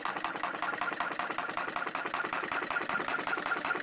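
Homemade single-cylinder Stirling engine with a balloon diaphragm, copper-wire crank and CD flywheel, running with a rapid, even clicking. It is picking up a little speed as cold water cools its top can.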